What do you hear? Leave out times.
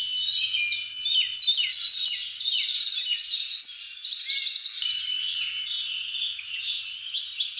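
Many birds chirping and singing over one another in a dense chorus, with a thin held whistle note now and then.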